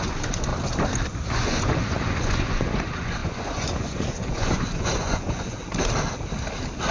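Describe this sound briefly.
Mountain bike descending a rocky dirt trail at speed: heavy wind buffeting on the microphone over the rumble of the tyres, with many rapid rattling knocks as the bike bounces over rocks and roots.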